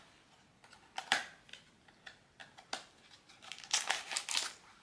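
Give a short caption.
Blind box packaging crinkling as it is unwrapped by hand.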